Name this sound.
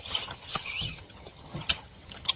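footsteps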